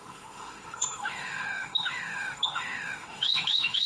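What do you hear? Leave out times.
Caged wambi mini songbird singing a long, varied run of phrases.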